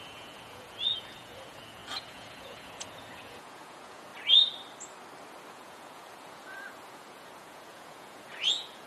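Male eastern towhee giving its alarm call: three short rising notes a few seconds apart, the middle one the loudest.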